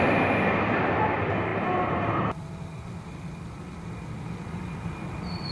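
Rushing noise of a Kyushu Shinkansen N700-series train that has just run through the station at speed, slowly fading, then cut off abruptly about two seconds in. A much quieter low rumble follows and grows toward the end, with faint high tones near the end.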